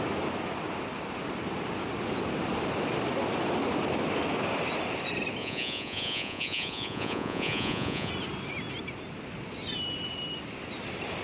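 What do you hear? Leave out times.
Sea water rushing and breaking, swelling and fading in slow surges, with short high chirps scattered over it.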